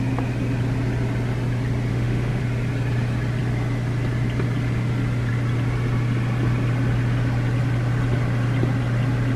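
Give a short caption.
Steady low hum of a reef aquarium's water pumps and powerheads, with a faint even hiss over it.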